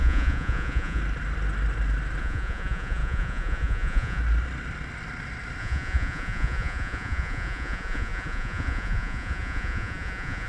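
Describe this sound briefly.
Dirt bike engine running while it is ridden over rough off-road ground, with wind buffeting the helmet-mounted microphone.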